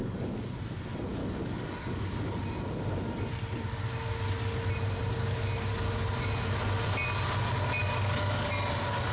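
Diesel freight train approaching and passing at speed. The locomotive's low engine drone grows steadily louder, a steady tone comes in about three and a half seconds in, and wheels clack on the rail joints as the locomotive and cars go by near the end.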